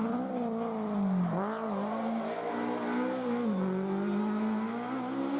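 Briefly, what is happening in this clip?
Rally car engines at full throttle, revving up and dropping back repeatedly through hard gear changes as the cars pass one after another, with tyres squealing as a car slides through a bend.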